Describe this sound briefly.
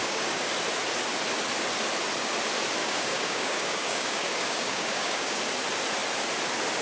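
Heavy rain pouring onto a street, with water streaming off awnings and roof edges: a loud, steady, dense hiss that does not let up.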